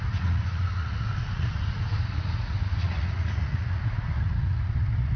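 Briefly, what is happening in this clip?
Heavy lorry's diesel engine running close by, a steady low rumble that grows heavier for a while.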